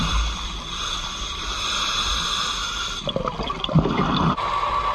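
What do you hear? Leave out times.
Underwater sound picked up by a diver's camera: a scuba regulator's breathing.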